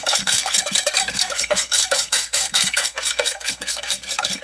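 Wire whisk beating raw eggs in a small stainless steel saucepan: rapid, even clicking strokes of the wires against the metal.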